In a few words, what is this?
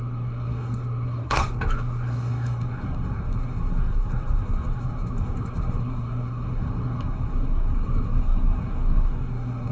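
paintbrush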